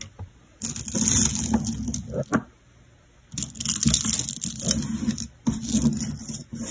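Hands sorting through a tangle of necklaces, pearl-bead strands and metal chains, on a cloth-covered table: rustling with beads and chain links clicking against each other, in two spells with a short pause between.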